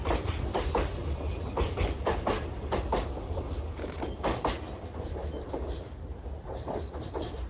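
Container freight train's wagons rolling past, wheels clacking over the rail joints over a low rumble; the clatter thins and fades in the second half as the last wagon goes by and draws away.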